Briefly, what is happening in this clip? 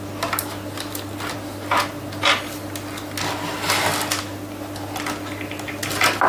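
Irregular plastic clicks and knocks from a Samsung NP300V5A laptop's case as its top panel is pressed along the edges and snapped into place and the laptop is handled. A screwdriver is set down on the bench. A steady low hum runs underneath.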